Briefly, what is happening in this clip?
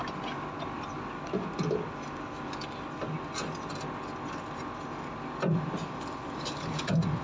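Handling noise: a few sharp knocks and clicks.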